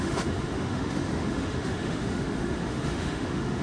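Steady low rumble inside a moving car: engine and tyre noise heard from the cabin.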